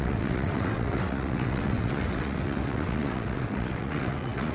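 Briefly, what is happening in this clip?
R42 subway train pulling out of an elevated station, its cars rolling past with a steady rumble and the clickety-clack of wheels over the rail.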